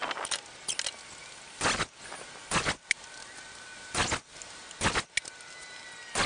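Sharp wooden knocks and clatters at irregular intervals, about a dozen in all, as cut 2x4 boards are handled and set down.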